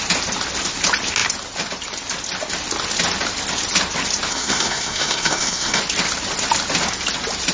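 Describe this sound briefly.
Rain pattering: a steady patter of many small drops ticking, with a few louder single ticks now and then.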